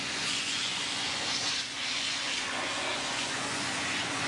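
Pressurised cleaning spray hissing steadily as the motorcycle's parts are washed, over the steady hum of a running motor.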